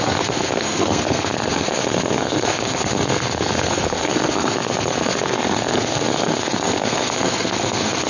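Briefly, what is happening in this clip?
Heavy rain falling steadily, a dense even patter of drops on leaves and wet ground.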